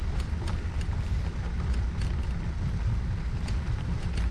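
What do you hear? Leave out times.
Wind buffeting a bike-mounted action camera's microphone and tyre rumble from a bicycle riding along, a steady low rumble with scattered small ticks and clicks.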